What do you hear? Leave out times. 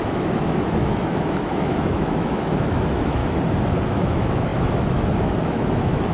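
Flooded creek in high water rushing over a completely submerged rock ledge: a steady, unbroken rush of whitewater.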